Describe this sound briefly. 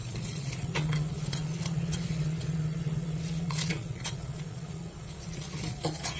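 Metal spoon clinking and scraping against a steel plate as masala chicken is served onto it, in scattered sharp clicks.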